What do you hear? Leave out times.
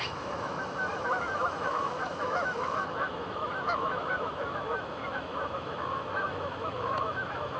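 A large flock of Canada geese honking continuously, with many overlapping calls merging into a steady chorus.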